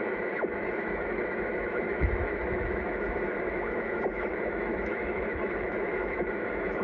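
Collins 75A-4 receiver giving a steady hiss of band noise through its speaker as its main tuning knob is turned, with faint whistles of signals sliding in pitch as the dial moves across them.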